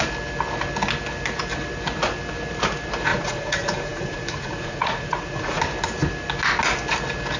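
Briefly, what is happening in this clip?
Hex screwdriver and hands working on an RC buggy's screws and plastic gear covers: scattered small clicks, taps and plastic knocks.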